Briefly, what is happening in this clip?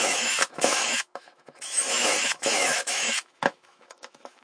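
Milwaukee M18 cordless drill boring four dowel holes through a metal doweling jig into a pine leg.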